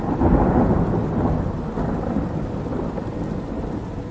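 Thunder rumbling over steady rain: the rumble starts suddenly, is loudest about half a second in, then slowly fades while the rain goes on.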